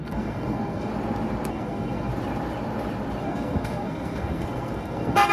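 Steady street-traffic noise, then a vehicle horn honking briefly near the end, louder than the rest.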